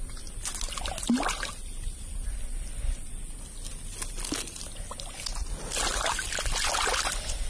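Crackling of dry straw and wet squelches of mud as an Asian swamp eel on a fishing line is handled and drawn out of its burrow, with one sharp click about a second in.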